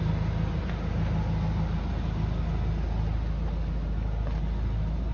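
Ford Lightning SVT's supercharged 5.4 L V8 idling steadily: an even, low rumble.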